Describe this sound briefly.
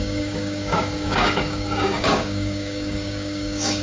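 Cookware and utensils being handled: a few scattered clicks and knocks.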